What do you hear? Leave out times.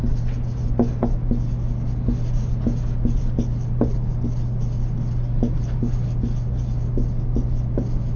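Writing: a pen or marker making short, irregular scratches and taps, over a steady low hum.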